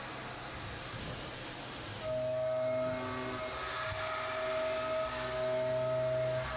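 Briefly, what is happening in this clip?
Haas VF5SS CNC mill cutting 1018 steel with a 1/2-inch five-flute chipbreaker end mill at 7,639 RPM on a high-efficiency adaptive clearing roughing path.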